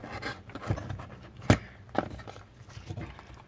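Cardboard gaming-mouse box being handled and opened: scraping and rustling with a few sharp clicks, the loudest about one and a half seconds in.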